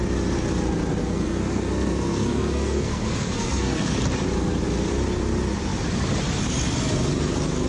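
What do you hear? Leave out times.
Go-kart engine at race pace, its pitch climbing on the straights and dropping through the corners, several times over.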